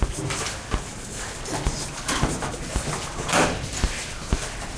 SCHOOL CLASSROOM AMBIENCE
COLLEGE CLASSROOM ENVIRONMENT
Students in class, whispering and writing. Chairs and backpack zippers are heard, the bell rings.
AMBIENTE AULA ESCUELA
Alumnos en clase, susurran y escriben. Se escuchan sillas y cremalleras de mochila, suena el timbre.
class, classroom, college, school, students, university